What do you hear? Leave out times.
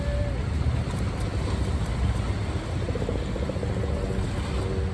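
Wind buffeting the microphone outdoors: a steady low rumble.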